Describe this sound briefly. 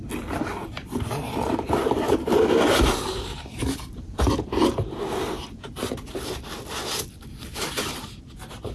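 Hands handling a cardboard product box and its packing: irregular scraping, rustling and tapping of cardboard, foam wrap and a paper manual being lifted out.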